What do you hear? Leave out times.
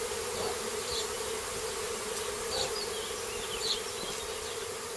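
A swarming honeybee colony buzzing steadily, the dense hum of thousands of bees flying around and settling on a trap hive.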